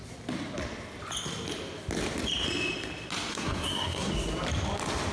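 Sneakers squeaking and thudding on a gym floor during a lábtoll-labda rally, mixed with sharp taps as the ball is kicked. There are several short high squeaks and a string of irregular thuds, with a hall echo.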